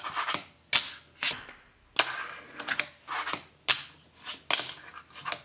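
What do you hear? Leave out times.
A fingerboard flicked and landed over and over: irregular sharp clicks and clacks of the board popping and its wheels hitting a fingerboard ledge and tabletop, with short scrapes between them as trick after trick is attempted.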